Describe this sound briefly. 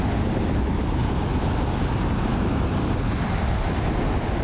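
Strong storm wind buffeting the microphone in a loud, steady rumble, with ocean surf breaking on the beach underneath.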